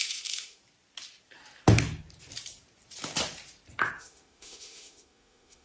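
Salt sprinkled by hand into a plastic bowl of raw butternut squash sticks, a brief grainy patter, then a sharp knock about one and a half seconds in as a small container is set down on a wooden chopping board, followed by two softer knocks.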